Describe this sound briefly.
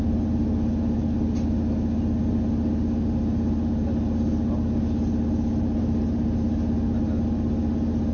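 Cabin noise inside a BKM 333 trolleybus: a steady electric hum over road rumble.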